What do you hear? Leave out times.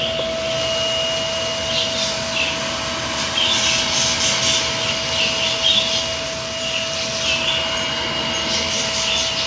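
Shark vacuum cleaner running with a steady whine, its cut-off plastic bottle nozzle sucking empty bird-seed husks out of a pile of seed, with scattered crackling as the husks rattle in. The wide opening pulls in only the light empty husks and leaves the heavier good seed behind.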